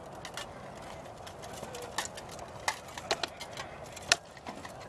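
Rattan sword blows striking a shield and armour in armoured combat: several sharp knocks from about two seconds in, the loudest a little past four seconds.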